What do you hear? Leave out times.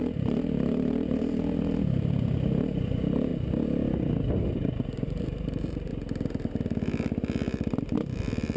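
Motocross dirt bike engine running hard on a dirt track, revving up and down through the corners, heard from a helmet-mounted camera. A few brief knocks now and then.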